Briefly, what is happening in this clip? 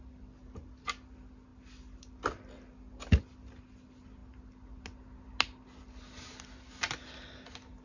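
Scattered light clicks and taps of small plastic LEGO pieces being handled.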